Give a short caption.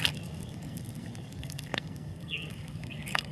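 Nature ambience: small birds chirping over a steady low rush of water, with a few sharp splashes and drips scattered through.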